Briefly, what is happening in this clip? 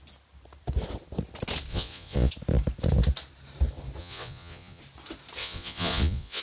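Scattered short knocks, shuffles and thumps of people moving about a small room.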